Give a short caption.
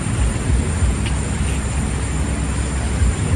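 Steady hiss of a heavy downpour close by, with a low rumble underneath, and insects chirring in a high steady tone.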